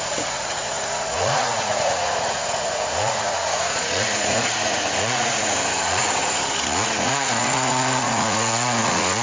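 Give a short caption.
Gas chainsaw blipping its throttle in short revs.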